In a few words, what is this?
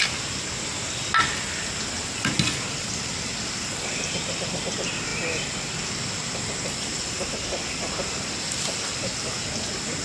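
hoe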